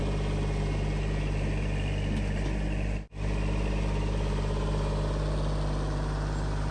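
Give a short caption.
Kubota L2501 compact tractor's three-cylinder diesel engine running steadily.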